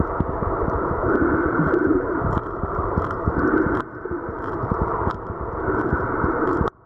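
Muffled rushing water noise picked up by a camera held underwater, with scattered faint clicks and crackles. It dips twice and then cuts off abruptly near the end.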